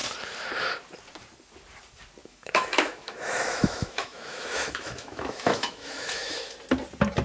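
Handling noise of a plastic bidet seat being picked up and moved: a scattering of light knocks and clicks with soft rustling between, busier near the end.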